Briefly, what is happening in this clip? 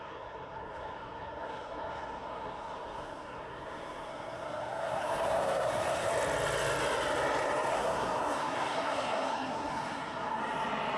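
Giant-scale turbine model AH-64 Apache helicopter in flight: the turbine whine and main rotor sound, its pitch sweeping up and down as it makes passes.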